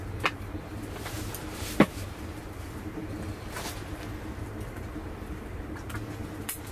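A handful of sharp clicks and taps spaced irregularly over a steady low hum, the loudest click about one and a half seconds in.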